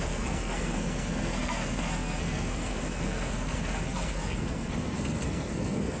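Steady rumble of a moving vehicle's engine and road noise, heard from aboard the vehicle.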